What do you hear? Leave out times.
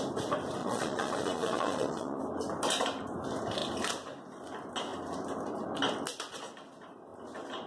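Cardboard courier box being cut with scissors and torn open by hand.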